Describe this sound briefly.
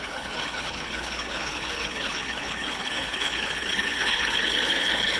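A coin rolling around the curved plastic funnel of a coin-spiral wishing well: a steady rolling whir that grows louder and rises a little in pitch as the coin circles faster toward the centre hole.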